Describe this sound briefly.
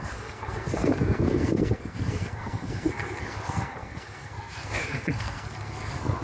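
Light propeller airplane flying overhead.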